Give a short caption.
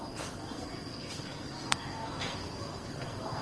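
Steady high-pitched insect trill, cricket-like, running on without a break.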